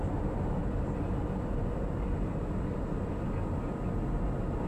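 Steady rumble and hiss of an MRT-3 light-rail train running, heard from inside the passenger car.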